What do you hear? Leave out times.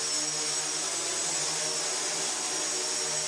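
X8 octocopter's eight electric motors and propellers buzzing steadily in hover, with a high whine above the hum.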